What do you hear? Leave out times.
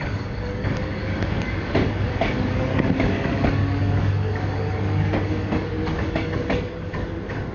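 ER9T electric multiple unit pulling away along the platform: its traction motors whine and rise slowly in pitch as it speeds up, and the wheels click over the rail joints.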